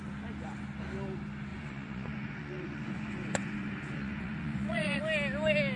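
A steady low motor-vehicle engine hum runs throughout. A single sharp knock comes about three and a half seconds in, and a voice calls faintly near the end.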